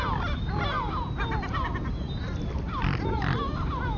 Gulls and Swans - Severnside, Worcester, UK
Recorded on the cathedral side of the river. The swans from the sanctuary across the river swim between these two sites according to who is feeding the most bread.